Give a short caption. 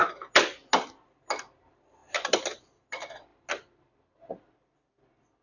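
Plastic air hockey puck being struck by mallets and clacking off the table's rails: a dozen or so sharp clacks in irregular bursts.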